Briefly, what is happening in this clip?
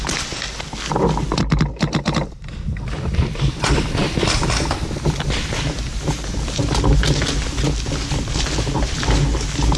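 Footsteps crunching on a gravel path over a steady low rumble.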